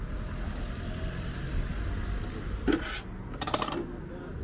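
Steady low street rumble with a vehicle driving past. About three seconds in comes a sharp click, then a brief clatter of clicks, from metal kebab skewers being handled on a charcoal grill.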